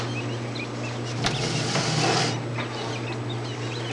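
Button quail chirping, with many short, soft, high hooked peeps scattered through, over a steady low hum. About a second in, a louder rustling noise lasts about a second.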